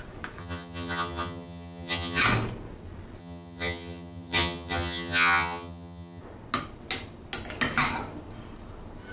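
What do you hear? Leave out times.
A steel spoon faintly clinking and scraping against a glass bowl at irregular intervals as soft rice and curd are stirred together and lumps are broken up.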